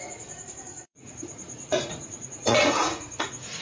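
Stainless steel kitchenware clattering on a stone countertop: a light knock about two seconds in, then a louder clank with a short ring near three seconds. The sounds come as a steel plate lid is taken off a bowl of idli batter and the bowl is set down.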